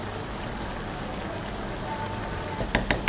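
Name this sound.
spatula and pot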